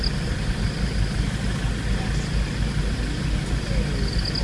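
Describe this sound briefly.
Safari jeep engine idling with a steady low rumble.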